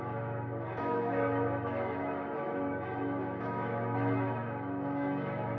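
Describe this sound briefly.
Several swinging church bells ringing together in a dense peal, strikes overlapping continuously, over a deep humming tone that swells and fades in a slow pulse.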